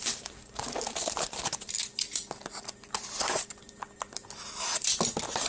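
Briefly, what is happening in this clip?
Sealed trading-card packaging being opened: plastic wrap crinkling and tearing, with scattered clicks and taps of cardboard being handled.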